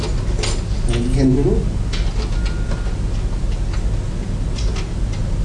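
Scattered light clicks over a steady low hum, with a brief faint voice about a second in.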